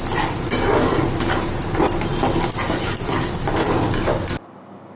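Metal spatula scraping and clinking against a kadai as thick masala paste is stirred and fried down in oil, with several sharp clinks at irregular intervals. The stirring stops abruptly about four and a half seconds in, leaving only a faint steady background noise.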